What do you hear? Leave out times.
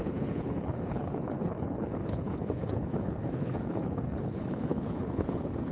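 Wind buffeting the camera microphone over a Yamaha Ténéré 700's parallel-twin engine running as the motorcycle rides along a dirt track.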